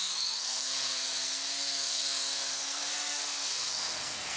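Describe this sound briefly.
A 4½-inch angle grinder with a dust shroud grinds a cured TX3-and-sand spall repair flush with the concrete floor.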